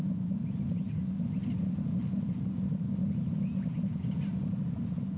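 Steady low rumble with no change in level, with faint high chirps of small birds now and then.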